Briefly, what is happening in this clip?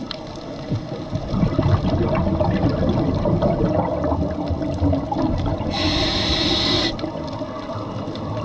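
A scuba diver breathing through a regulator, heard underwater.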